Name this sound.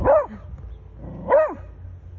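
dog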